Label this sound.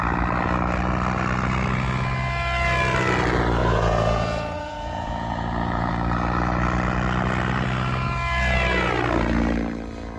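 model airplane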